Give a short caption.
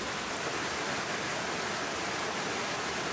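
Steady rushing of a fast-flowing stream over rocks.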